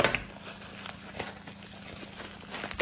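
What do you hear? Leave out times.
A plastic shipping pouch crinkling and rustling as it is torn open by hand, with a few sharp crackles standing out.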